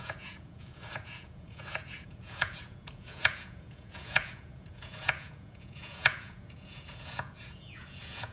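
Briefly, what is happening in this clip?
A kitchen knife slicing peeled apple on a bamboo cutting board: sharp knocks as the blade hits the board.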